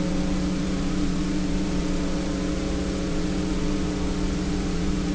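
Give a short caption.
Steady electrical mains hum with a stack of evenly spaced overtones.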